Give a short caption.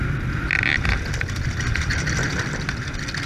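Sea water rushing and splashing past the hull of a sailing yacht under way.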